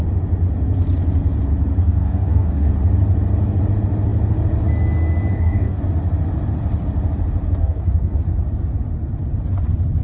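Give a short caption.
Car engine and tyre noise heard from inside the cabin at track speed.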